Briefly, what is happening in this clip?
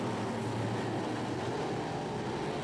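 Dirt-track stock car engines running hard at racing speed, loud and steady, their pitch rising and falling as the cars go around the oval.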